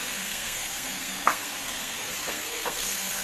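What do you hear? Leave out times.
Masala sizzling in a frying pan over a gas flame while it is stirred with a silicone spatula, being cooked down until the oil separates.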